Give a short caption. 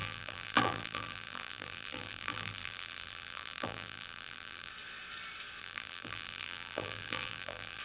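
Chopped onions sizzling in oil in a nonstick frying pan, stirred with a spatula that scrapes and taps against the pan.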